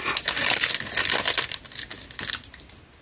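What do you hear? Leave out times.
Clear cellophane bag crinkling in short, uneven spells as hands fold it around a paper bag topper.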